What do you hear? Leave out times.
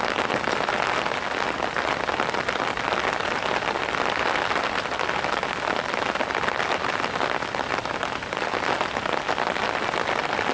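Heavy rain pouring down steadily, a dense patter of drops.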